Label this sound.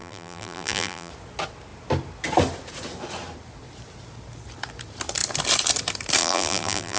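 card pack wrapper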